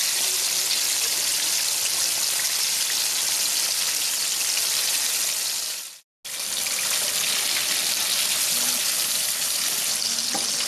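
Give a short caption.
Battered chicken legs deep-frying in hot oil.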